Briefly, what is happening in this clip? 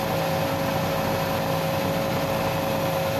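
Homemade belt sander running steadily, its electric motor driving the rollers one-to-one at 2800 rpm, with a steady hum over even noise from the moving belt.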